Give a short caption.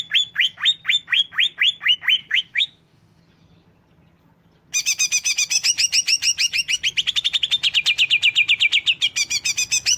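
Greater green leafbird (cucak ijo) singing in bouts of rapid, sharp repeated notes.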